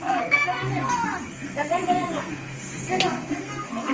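Indistinct chatter of several voices around a dinner table, including high-pitched children's voices. A sharp click of dishware comes a little after three seconds, over a steady low hum.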